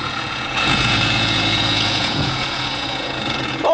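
Small DC electric motor of a home-built boat drive running on battery power and spinning its propeller shaft on the bench: a steady whine and hum that grows louder about a second in, then holds.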